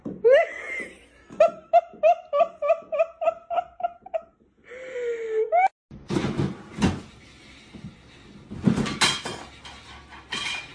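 A person laughing in a quick run of short ha-ha bursts. After a cut, scattered knocks and clatter.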